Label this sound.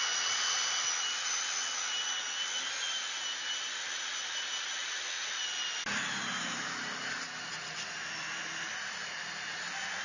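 power tool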